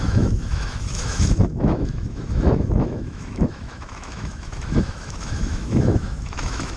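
Giant Reign full-suspension mountain bike descending a rough dirt trail: tyres rumbling over dirt and rocks, with wind on the microphone and a run of heavier thumps, about one a second, as the bike hits bumps.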